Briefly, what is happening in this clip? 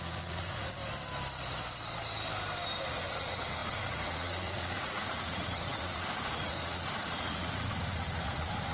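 Modified vintage pulling tractor's diesel engine at full throttle hauling the pulling sled.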